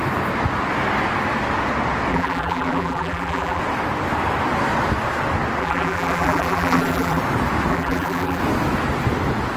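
Steady traffic noise from a multi-lane freeway: the tyres and engines of many passing cars blend into one continuous rush.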